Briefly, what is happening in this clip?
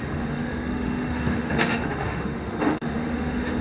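Caterpillar tracked hydraulic excavator's diesel engine running steadily under digging load.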